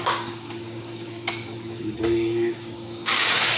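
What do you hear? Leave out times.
A few light clicks.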